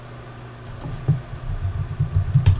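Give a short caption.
Computer keyboard typing and mouse clicks, quiet and scattered.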